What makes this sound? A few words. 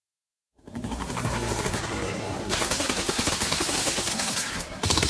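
gunfire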